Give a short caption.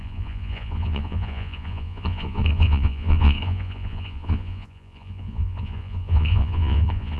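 Mountain bike descending a rough dirt trail: steady wind rumble on the action camera's microphone, with frequent knocks and rattles from the bike jolting over the ground.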